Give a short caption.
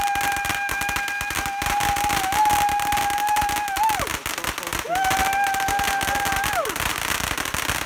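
Ground fountain firework burning, with a dense, rapid crackle of sparks.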